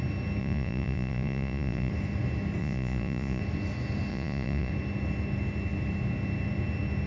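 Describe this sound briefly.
Steady low roar of a heavy downpour, with a faint, steady high-pitched whine under it.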